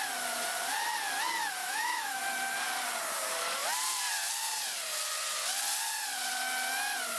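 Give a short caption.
FPV quadcopter's brushless motors and propellers whining, the pitch rising and falling constantly as the throttle changes in flight, over a steady hiss.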